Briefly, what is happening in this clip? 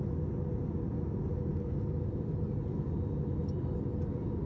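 Jet airliner cabin noise in flight: a loud, steady roar of engines and rushing air with a low hum.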